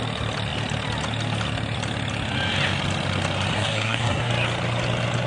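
Steady low engine hum of a mini construction vehicle, like a heavy engine idling, growing a little louder about one and a half seconds in.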